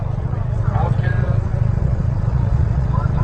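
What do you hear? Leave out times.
A large street crowd of marchers, many voices talking and calling out at once.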